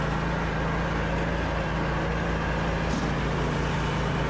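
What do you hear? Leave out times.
Toro Grandstand stand-on mower's engine running steadily under the operator.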